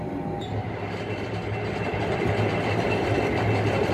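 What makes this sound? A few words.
lathe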